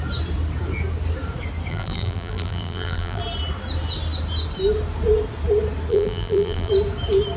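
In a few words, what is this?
birds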